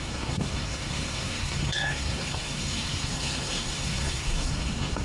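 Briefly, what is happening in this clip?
Pieces of jundiá catfish frying in oil in a pan.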